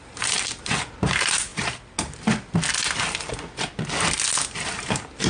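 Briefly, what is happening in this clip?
Crunchy slime with small beads mixed through it, being stretched, poked and pressed by hand.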